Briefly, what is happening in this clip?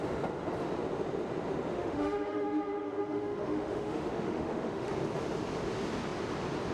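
Budd R32 subway train rumbling and clattering along the rails as it approaches and runs through an underground station.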